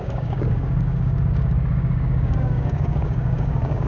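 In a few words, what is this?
boat engine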